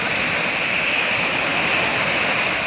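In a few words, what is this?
ocean surf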